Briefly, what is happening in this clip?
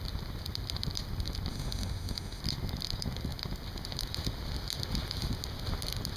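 A small wood fire of resinous pine cones and hazel feathersticks crackling in a stainless steel Honey Stove, with irregular sharp pops.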